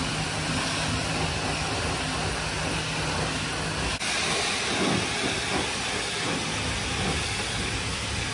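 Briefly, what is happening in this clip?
High-pressure spray wand at a self-serve car wash blasting water against a cargo van: a steady, loud hiss.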